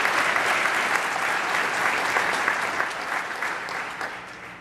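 Audience applauding, a dense clatter of many hands clapping that fades away toward the end.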